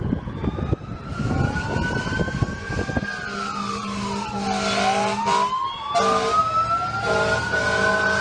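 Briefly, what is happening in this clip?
Emergency sirens on FDNY apparatus wailing, two or more at once, each rising and falling slowly out of step with the others.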